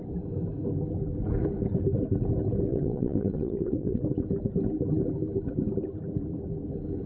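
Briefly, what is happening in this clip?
Underwater ambience: a steady low hum with constant crackling and no change in level.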